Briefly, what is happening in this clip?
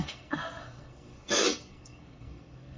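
Close-up eating sounds: a wooden spoon stirring and knocking in a bowl of spicy ramen soup.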